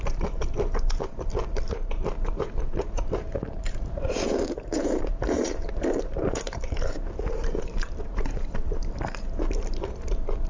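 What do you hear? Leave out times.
Close-miked chewing of thick rice noodles in a spicy sauce, with dense wet mouth clicks throughout. A louder slurp comes several times, as a mouthful of strands is sucked in.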